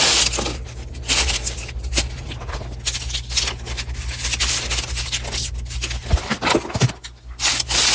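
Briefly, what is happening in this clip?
Tissue paper crinkling and rustling as it is handled and wrapped, in irregular bursts.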